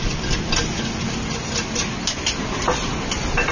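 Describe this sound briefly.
Kitchen utensils knocking and scraping.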